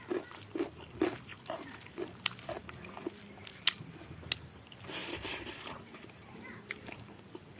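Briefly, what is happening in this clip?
A person chewing a mouthful of rice and pork close to the microphone.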